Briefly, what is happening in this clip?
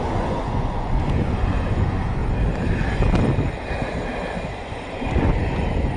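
ONCF electric locomotive E-1412 and its passenger coaches passing close by, the wheels running loudly over the rails with a steady high whine.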